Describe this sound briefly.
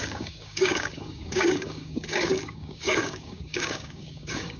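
Hand-milking a Jersey cow.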